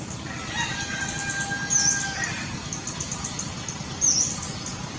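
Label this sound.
bird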